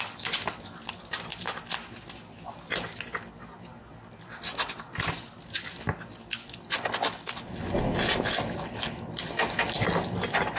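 Cooked crab shells cracking and snapping as they are pulled apart by gloved hands, with plastic gloves crinkling and close-up chewing: a scatter of sharp clicks and crackles, busier for a moment after about eight seconds.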